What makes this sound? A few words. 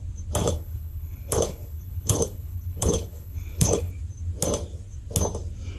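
magneto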